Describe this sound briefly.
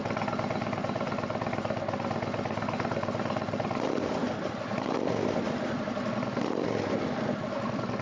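Indian Chieftain's V-twin engine running through Vance & Hines slip-on mufflers: idling, with two slow rev-ups that rise and fall.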